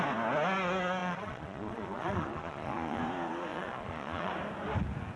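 Several motocross bikes' engines revving hard and overlapping, their pitches rising and falling as the riders work through the gears and corners. A louder, deeper engine comes in near the end.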